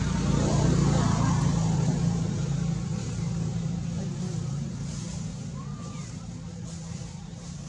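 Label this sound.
motor vehicle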